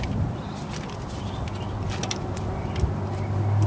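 Scattered metal clicks and clinks of a socket wrench and extension being fitted to and turned on a truck's lug nuts, with a low steady hum coming in near the end.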